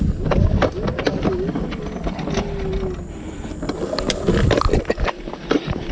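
Hover-1 electric kick scooter riding along a concrete path. There is a low rumble from the wheels and wind, with frequent sharp knocks and rattles and a faint, wavering whine from the electric motor.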